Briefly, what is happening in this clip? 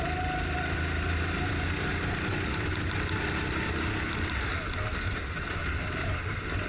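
Go-kart engine heard from on board, its note rising as it accelerates and falling as it lifts off, again and again through the laps.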